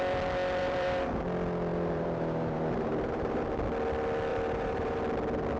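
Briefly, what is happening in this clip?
Superbike engine running with wind rush over the microphone.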